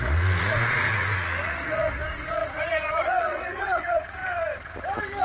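A car engine idling, then revving up and falling back once about half a second in. Voices call out over it in the second half.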